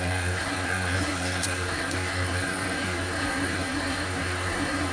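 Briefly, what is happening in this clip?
Metal lathe running steadily at a slow spindle speed, about 235 RPM, while a high-speed steel drill bit fed from the tailstock bores into a stainless steel shaft. It gives a constant hum with a steady higher tone.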